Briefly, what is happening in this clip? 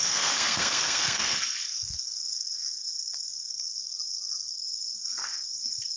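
Steady high-pitched drone of insects with scattered short knocks.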